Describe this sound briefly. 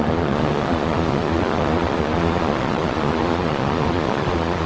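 Steady rush of a shallow, rocky mountain creek flowing over stones.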